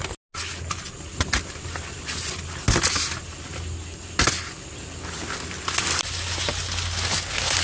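A few sharp snaps and cracks, about four spread over several seconds, among quieter tearing and crumpling noises.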